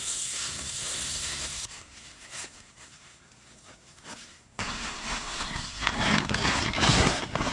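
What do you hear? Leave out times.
Nylon stuff sacks, a backpack and a down jacket rustling and crinkling as camping gear is packed by hand.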